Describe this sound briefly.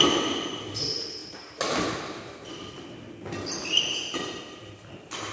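Badminton rally.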